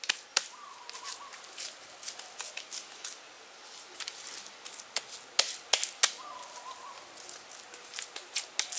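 Hands scooping wet clay mud from a woven basket and pressing and patting it onto a frame of woven wooden sticks: a run of irregular sharp clicks and soft wet pats, with a few louder snaps around five and a half seconds in.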